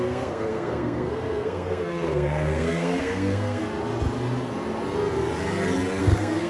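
Several MotoGP bikes' 1000 cc four-cylinder racing engines revving on the starting grid, overlapping throttle blips rising and falling in pitch. Two short dull bumps come partway through.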